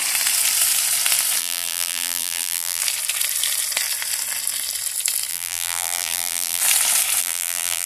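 Breaded cocoroca fish frying in hot oil in a pan, a steady sizzle.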